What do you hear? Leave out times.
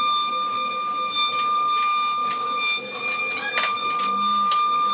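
Multi-spindle CNC wood router whining steadily at a high pitch, with scattered clicks and knocks from the clamps and wooden panel being handled on the machine bed.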